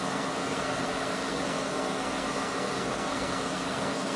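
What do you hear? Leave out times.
Hot air rework station blowing steadily from its nozzle: an even rush of air with a few constant humming tones, as it reflows the solder under a QFN chip.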